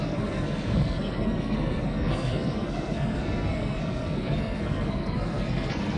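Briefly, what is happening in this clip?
Steady low rumble of a car in motion, heard from inside its cabin: road and engine noise.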